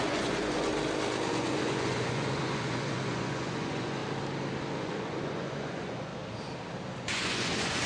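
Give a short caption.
Street traffic: city buses and cars passing close by, engines humming and tyres on the slushy road.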